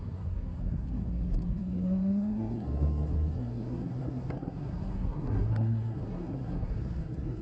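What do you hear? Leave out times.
A car's engine heard from inside the cabin while lapping a tight track at low to mid revs, its pitch rising as it accelerates out of corners and falling as it lifts off, several times over. A few brief thumps cut through.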